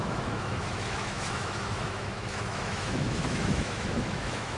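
Wind buffeting the microphone, gusting harder about three seconds in. Beneath it runs a low steady drone from the passing container ship's engine.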